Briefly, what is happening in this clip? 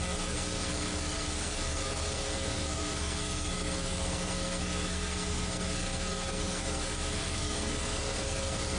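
Steady electrical hum and hiss with no other sound: the noise floor of a silent home-movie transfer.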